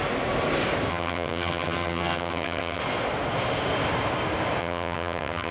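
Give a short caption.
Boeing 777-200ER's two Rolls-Royce Trent turbofans at takeoff thrust during the takeoff roll.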